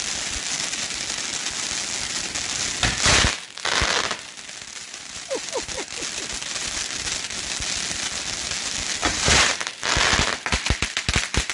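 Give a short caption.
Brothers Pure Fantasy fountain burning with a steady hiss of its spark spray.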